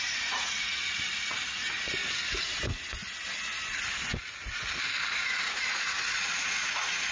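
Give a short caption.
Motorized toy train running on plastic track: a steady whirring hiss from its small motor and wheels.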